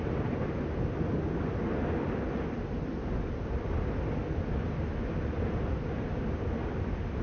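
Steady low rumbling of the erupting Fagradalsfjall volcano, an even noise with no breaks or single blasts.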